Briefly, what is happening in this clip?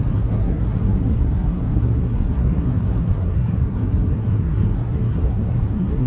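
The Garonne rushing past in high, fast, muddy water: a steady low rush, mixed with wind on the microphone.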